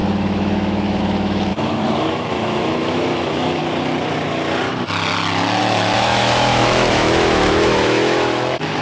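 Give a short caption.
Lifted mud trucks' engines revving hard through a mud pit, the pitch climbing and dropping with the throttle, with a rushing hiss of mud spray during the hardest pull. The sound changes abruptly several times as separate runs follow one another.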